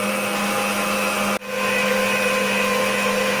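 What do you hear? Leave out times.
Stand mixer's motor running at high speed with a steady whine, whisking egg whites to a stiff, shaving-foam-like foam.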